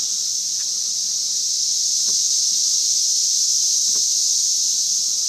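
A chorus of periodical cicadas: a dense, unbroken high-pitched hiss like TV static, holding steady.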